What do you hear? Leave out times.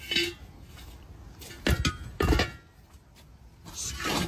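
Steel truck wheel parts knocking together: a few metal clinks.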